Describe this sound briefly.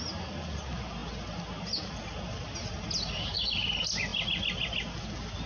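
Southern house wren singing: three loud phrases, each ending in a fast trill, over a low steady rumble.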